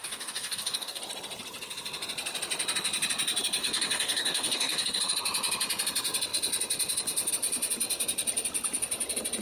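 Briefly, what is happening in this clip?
A model train on a garden railway running past close by, its wheels rattling in a fast, even rhythm on the track.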